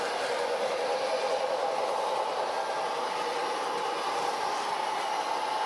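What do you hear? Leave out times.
Model train running along its track: a steady whirring of the locomotive's motor and the wheels rolling on the rails, with a few faint clicks.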